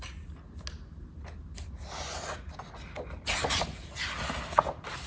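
Pages of a hardcover picture book being turned by hand: several paper rustles and scrapes, with a short sharp tick near the end.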